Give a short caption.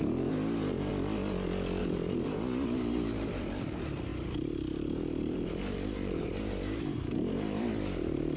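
Yamaha dirt bike engine revving up and down without a break as it is ridden over rough trail, with clattering and knocks from the bike over the ground.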